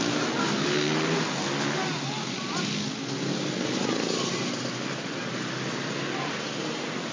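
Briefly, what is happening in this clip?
Supermoto motorcycle engines running close by, with people's voices over them.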